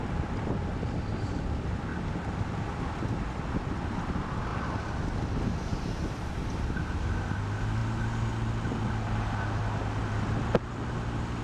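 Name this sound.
car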